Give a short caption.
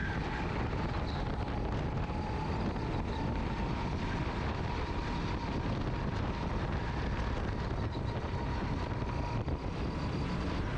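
Go-kart running at speed, heard onboard: a steady high engine note drifts gently up and down over a dense, continuous rush of wind and track noise.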